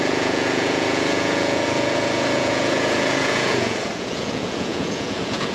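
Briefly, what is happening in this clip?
Motorcycle engine running under way with a steady rushing noise.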